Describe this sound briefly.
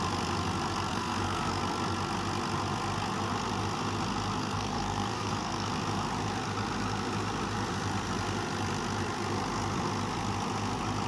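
Fiat 640 tractor's diesel engine running steadily while powering a wheat thresher, the engine and thresher blending into one continuous machine noise.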